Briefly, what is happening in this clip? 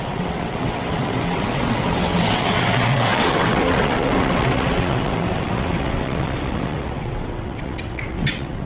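Urban street ambience.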